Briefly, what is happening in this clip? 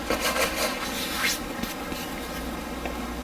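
A metal block of bar stock is handled and set into a milling machine vise. Faint rubbing and scraping comes first.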